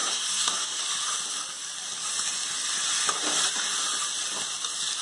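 Quail pieces sizzling in hot oil with garlic paste in a metal kadai while being stirred, a steady quiet hiss with a few scrapes of the ladle against the pan.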